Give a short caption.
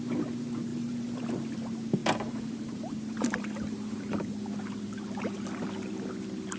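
A largemouth bass being landed by hand at the side of a bass boat: a few sharp knocks and splashes.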